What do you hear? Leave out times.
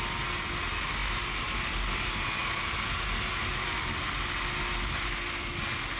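Yamaha snowmobile engine running steadily at cruising speed, its note wavering slightly, with wind rumbling on the microphone.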